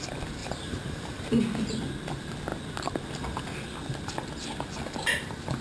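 A cockapoo licking and biting at an ice lolly, making faint wet smacking and licking clicks throughout, with one sharper click near the end.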